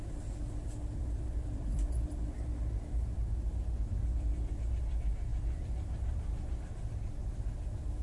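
Steady low rumble of a Humsafar Express passenger coach running along the track, heard from inside the coach behind a closed window.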